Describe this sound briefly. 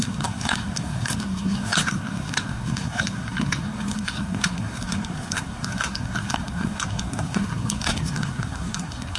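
Dog chewing a raw young beef rib, the soft bone crunching in irregular sharp cracks.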